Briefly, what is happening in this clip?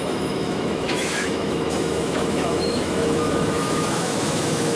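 Cabin noise aboard a 2002 Blue Bird CS transit bus on the move: its Cummins ISC diesel and Allison B400R transmission running steadily, with a faint whine that wavers in pitch.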